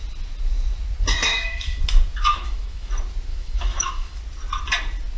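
Metal hand tools clicking and clinking against the metal parts of a small engine: a string of separate sharp clicks at uneven intervals. The loudest comes about a second in and rings briefly.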